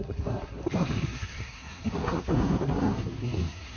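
Strong wind buffeting the phone's microphone in loud, uneven gusts, easing a little near the end.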